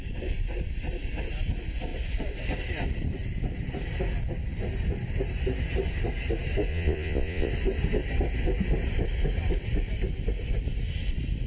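GWR steam railmotor No. 93, a carriage with its own built-in steam engine, running past close by over a heavy low rumble. A quick, even beat rises to its clearest about halfway through as it goes by.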